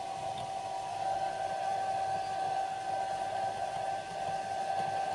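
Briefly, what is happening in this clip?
Hair dryer running steadily, a continuous whir with a constant tone, blowing hot air to heat a phone's glass back cover before prying it off.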